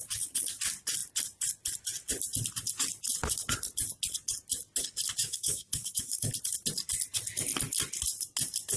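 Back end of a ghee-greased wooden rolling pin pounding a warm sesame-seed and jaggery mixture in a small steel bowl, to press it into a tilkut cup. The strokes come in a quick, steady train, several a second, each a crisp crunch of packed seeds.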